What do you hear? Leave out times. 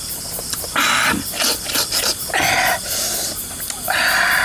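A person eating a peeled bamboo shoot close to the microphone: biting and chewing, heard as a run of short crisp, breathy bursts with small mouth clicks between them.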